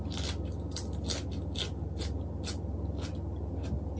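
Close-up chewing of a mouthful of crisp fresh lettuce wrapped around stir-fried pork: a run of sharp, crisp crunches, about two or three a second, that stop shortly before the end.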